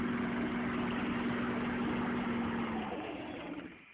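1989 Chevy pickup's 350 V8 held at high revs at a steady pitch as the truck is driven hard past. About three seconds in the engine note drops away and the sound falls off.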